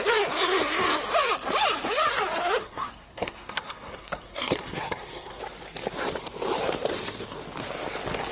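Zipper on a van's roof-mounted awning bag being pulled open in two long pulls, a wavering rasp with scattered clicks and fabric handling between the pulls.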